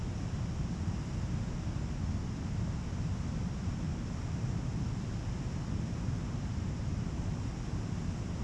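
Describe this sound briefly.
Fast, high water of Shoal Creek rushing through rapids and over the rock ledges of Grand Falls: a steady, unbroken rush of water.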